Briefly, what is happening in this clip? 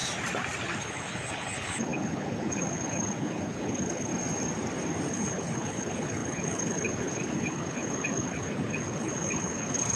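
An insect trilling, a thin steady high-pitched tone with a couple of short breaks, over a faint background hiss.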